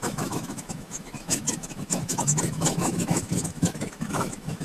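Pen writing on a sheet of paper: a faint string of short scratching strokes as lines and diode symbols of a diagram are drawn.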